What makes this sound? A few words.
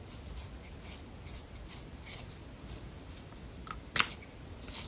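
swab packet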